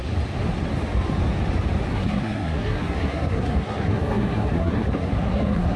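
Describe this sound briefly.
Steady low rumble of wind and surf by the sea.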